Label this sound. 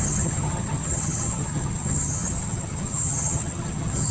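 insects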